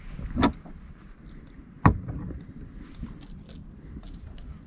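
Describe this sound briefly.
Knocks and clicks of handling on a kayak.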